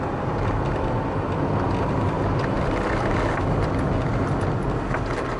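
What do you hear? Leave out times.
Car driving along a city street in traffic.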